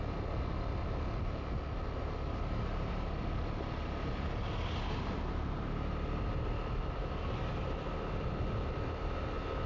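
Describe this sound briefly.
Motor scooter riding along in traffic: a steady engine drone with a held whine, and wind rumbling on the microphone.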